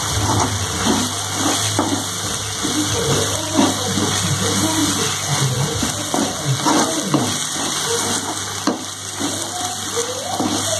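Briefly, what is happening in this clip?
Steel spoon stirring and scraping an onion-tomato masala around a metal kadai, with a low sizzle of frying.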